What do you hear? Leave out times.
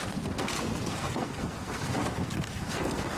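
Wind buffeting the microphone over the rush and slap of choppy water along the hull of a small outrigger sailing boat under way, with many short crackling gusts and splashes.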